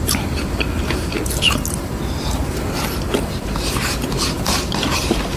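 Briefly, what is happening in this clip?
Close-miked chewing and wet mouth sounds of someone eating loaded fries of mashed potato, cheese sauce and popcorn chicken, with many scattered sharp clicks over a low steady hum.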